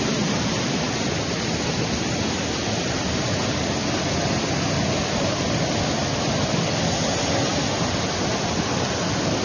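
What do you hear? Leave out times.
Waterfall cascading over boulders, a loud, steady rush of water running strong with rain-season flow.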